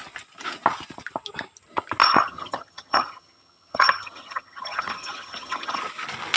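Scattered sharp clicks and clinks of hard objects knocking together, some with a brief ring. From about four and a half seconds in come the faint trickling and light splashing of a shallow rocky stream, as hands feel among the stones.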